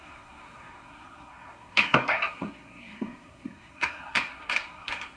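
Hard plastic toy scoops knocking and clattering: a run of about ten sharp knocks starting about one and a half seconds in, some coming in quick pairs.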